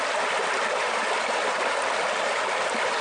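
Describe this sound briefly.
Shallow woodland stream running over rocks and small cascades: a steady wash of water.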